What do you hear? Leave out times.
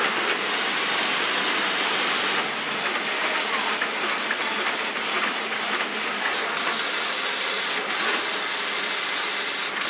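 Automatic agarbatti (incense-stick) making machines running: a steady mechanical clatter with rapid clicking strokes as sticks are pushed through the paste nozzle. The mix of machine noise shifts abruptly a few times.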